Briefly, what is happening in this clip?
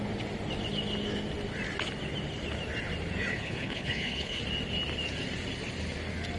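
Outdoor park ambience: a steady low rumble of distant traffic under faint high bird chirps and a trill.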